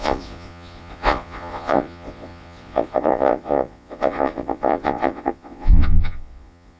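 A new air filter's plastic-framed element being fitted and pressed down into a plastic airbox: scattered knocks, then a quick run of clicks and knocks as it is pushed into place, ending in a loud dull thump.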